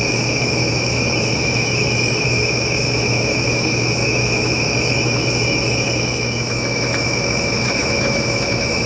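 A steady chorus of night insects, crickets, chirring in two high unbroken layers of pitch.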